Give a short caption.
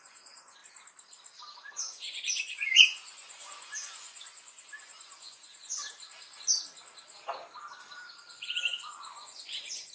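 Many small birds chirping, short high chirps overlapping one another.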